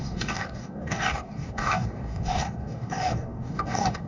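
Clear tubular high-pressure sodium lamp being twisted by hand in its screw socket, the metal base grinding against the socket threads in about six short rasps, one every two-thirds of a second or so.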